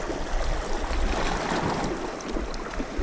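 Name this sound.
sea waves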